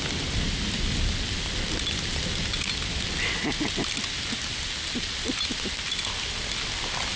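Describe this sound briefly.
Steady rain falling, with a low rumble underneath and scattered sharp drips and ticks.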